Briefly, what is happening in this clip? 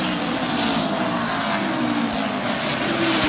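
Super late model stock car V8 engines running as the field passes in a line, one engine note after another falling in pitch as each car goes by.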